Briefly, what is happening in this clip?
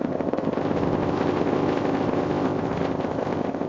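Yamaha XT motorcycle engine running steadily at low revs as the bike rolls slowly through snow.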